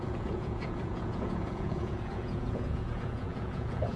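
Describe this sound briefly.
Outboard motor idling steadily.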